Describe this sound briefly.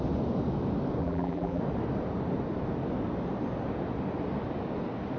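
Surf breaking on a sandy beach.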